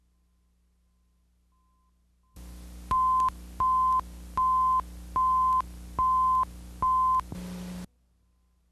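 Six identical short, steady beeps about three quarters of a second apart from a videotape countdown leader, over tape hiss and a low hum. The hiss and hum come in about two and a half seconds in, and after a brief low buzz everything cuts off suddenly.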